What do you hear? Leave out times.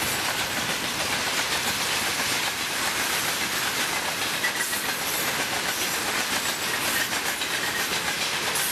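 Freight train wagons (tank cars, covered wagons and hopper cars) rolling steadily past, with continuous rail noise and the clatter of wheels over rail joints.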